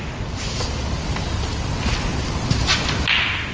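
Broadcast transition whoosh effects for an on-screen graphic wipe: one swish at the start that fades over about a second, and a sharper one about three seconds in, over a low background rumble.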